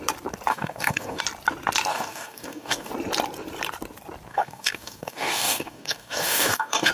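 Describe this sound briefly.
Close-miked eating: irregular chewing and crunching of food, with a spoon and chopsticks clicking against the bowls.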